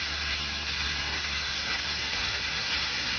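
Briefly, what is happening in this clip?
de Havilland Tiger Moth's Gipsy Major four-cylinder engine running at take-off power, heard from on board with the propeller and wind rush, steady and loud through the take-off run and climb-out.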